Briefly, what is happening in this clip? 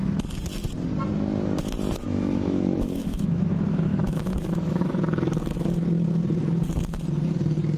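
Stick (MMA) arc welding on thin galvanized square tubing: the arc crackling and sputtering steadily.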